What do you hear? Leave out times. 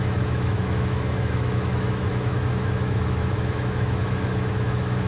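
Electric hair clippers running with a steady hum while the barber works around a toddler's head.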